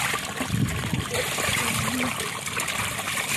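Hands splashing and sloshing in shallow muddy water, with a steady trickle of water, a few soft splashes near the start and about half a second in.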